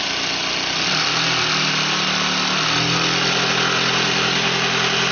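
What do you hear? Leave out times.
Bosch GST 80 PBE corded jigsaw cutting plywood. Its motor tone sags in pitch and recovers over and over as the blade loads in the cut.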